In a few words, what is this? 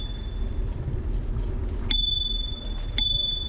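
bicycle bell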